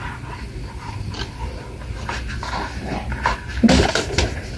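Handling of a shoe and its cardboard shoebox: faint rustles and light taps. About three and a half seconds in there is one short, sharp clatter, followed by a few quieter ticks.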